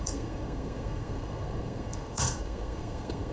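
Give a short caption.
A few light computer keyboard and mouse clicks as a value is typed in and confirmed.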